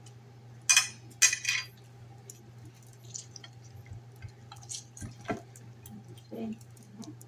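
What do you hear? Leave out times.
Hands handling and rubbing a raw chicken in a glass baking dish: scattered soft taps, wet squishes and a few louder clicks of glass.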